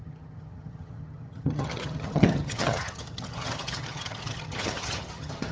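Plastic bag crinkling and rustling as a desk phone base is lifted out of its cardboard box and unwrapped, starting after a quiet second and a half or so, with one louder knock about two seconds in.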